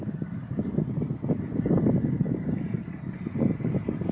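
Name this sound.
wind noise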